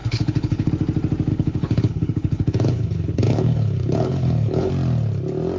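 Yamaha MT-15's single-cylinder engine running through an aftermarket carbon-fibre slip-on silencer held by hand on the link pipe, idling with a fast, even pulse. From about three seconds in the throttle is blipped, the pitch rising and falling, with a longer rev near the end.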